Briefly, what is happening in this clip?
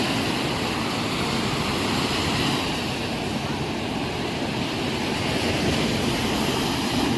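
Sea surf breaking and washing up the beach, a steady rush of noise that swells and eases gently.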